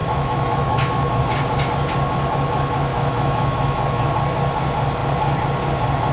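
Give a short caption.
Steady mechanical hum of a running nanofiltration rig pressurising its membrane module.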